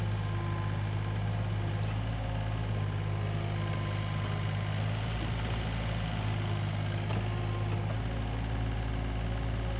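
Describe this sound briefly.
IHI 30VX mini excavator's diesel engine running steadily under digging load, with whining tones that step up and down in pitch as the boom and bucket are worked.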